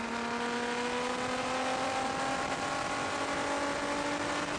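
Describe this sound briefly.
Engine of the BMH Comic Book Special historic racing special heard from onboard, with wind rushing past. The engine holds a fairly steady note.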